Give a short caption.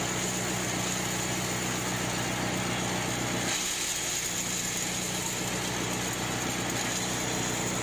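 Small petrol engine running steadily, driving a feed chopper as it chops fodder. A steady high whine sits over the engine's hum.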